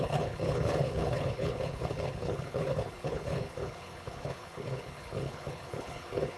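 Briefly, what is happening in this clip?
KitchenAid electric hand mixer running steadily, its beaters whipping cold cream in a stainless steel bowl. The cream is nearly whipped to stiff peaks.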